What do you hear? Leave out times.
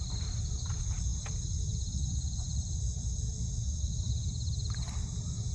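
Steady, high-pitched drone of a summer insect chorus, over a low rumble.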